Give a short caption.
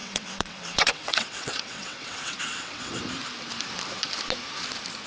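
Sharp plastic clicks and taps as the winch's control box cover and its wiring are handled.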